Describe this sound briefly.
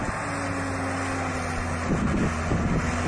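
Claas Challenger rubber-tracked tractor's diesel engine running steadily under load as it pulls a cultivator through the soil, growing louder as it approaches.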